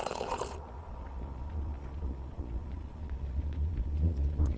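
Hot water pouring into a mug, cut off abruptly under a second in, leaving a low steady rumble.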